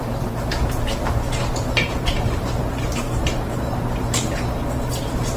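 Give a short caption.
A person eating rice and chicken with his fingers: irregular small clicks and smacks of chewing and of fingers working the food on a plastic plate, over a steady low hum.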